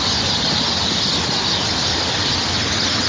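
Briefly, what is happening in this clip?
A flock of birds chirping together in a tree: a dense, steady chatter of many overlapping high calls.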